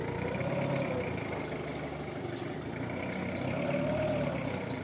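Linde forklift running as it carries a raised pallet of crates, its pitch swelling up and back down twice, about a second in and again around four seconds in.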